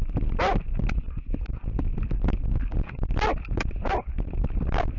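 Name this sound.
dog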